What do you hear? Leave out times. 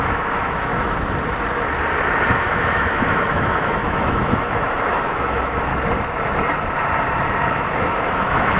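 Steady ride noise of a motorcycle heard from the rider's own camera: the engine running under way with wind and road hiss.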